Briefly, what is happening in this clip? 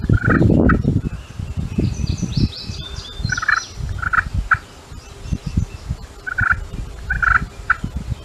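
Wild turkeys calling: runs of short, evenly spaced yelping notes and gobbling.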